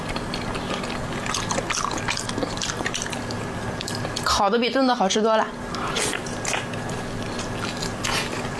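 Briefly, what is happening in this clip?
Close-miked biting and chewing of glazed roasted meat: a steady run of wet, crackly mouth clicks and smacks over a faint steady hum.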